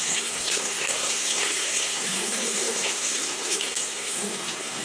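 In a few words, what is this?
frying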